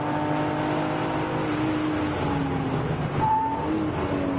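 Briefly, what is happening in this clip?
BMW E36 328i's straight-six engine, fitted with an M50B25 intake manifold, heard from inside the cabin.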